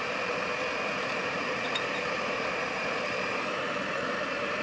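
Electric stand mixer's motor running steadily, its twin beaters whirring through thick cake batter in a glass bowl.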